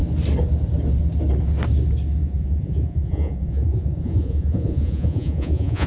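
ES2G Lastochka electric train running, heard from inside the passenger car: a steady low rumble with a few sharp clicks from the running gear.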